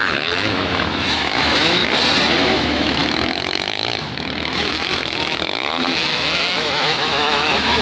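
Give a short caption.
Motocross bikes racing on a dirt track, their engines revving up and down in many overlapping rising and falling pitches.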